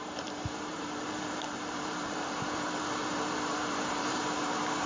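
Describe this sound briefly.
A steady fan-like hum and hiss with one constant low tone, and a few faint clicks as the compression tester's hose is pulled from a spark plug well.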